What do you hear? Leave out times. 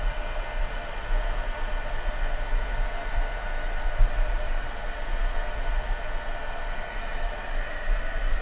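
Handheld craft heat tool (embossing heat gun) blowing steadily, a whirring blast of air with a faint steady whine, drying damp dyed rayon seam binding.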